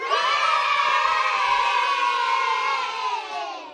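A crowd of children cheering and shouting together, many voices at once, starting suddenly, holding steady, then dropping slightly in pitch and fading out near the end.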